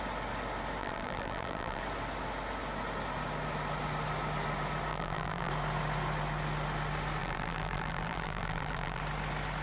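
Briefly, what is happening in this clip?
Detroit Diesel Series 60 inline-six in the back of an MCI D4000 coach idling, a steady, even diesel drone.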